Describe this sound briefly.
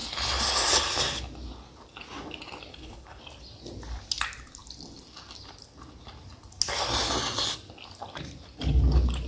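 Close-up eating sounds: a person chewing and crunching mouthfuls of rice and spicy mutton innards eaten by hand.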